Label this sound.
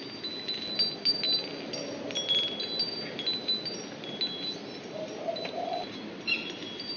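wind chime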